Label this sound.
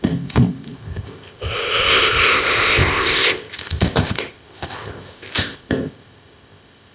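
rotary cutter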